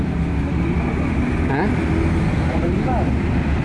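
Road traffic going by: a steady low rumble of passing vehicles, with a short spoken word over it.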